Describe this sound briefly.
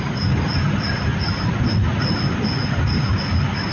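Crickets chirping steadily at night, a high rhythmic pulse that never stops, over a louder low rumbling noise from the storm.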